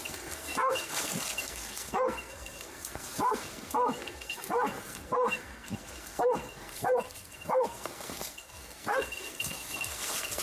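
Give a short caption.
Hunting dog barking repeatedly.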